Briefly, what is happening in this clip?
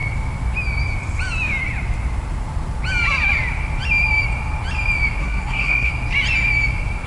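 Common buzzard calls from adult and young birds. First comes a series of about seven mewing calls, each falling in pitch.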